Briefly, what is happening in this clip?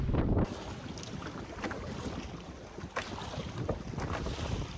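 Wind buffeting the microphone over choppy lake water splashing around a paddled canoe.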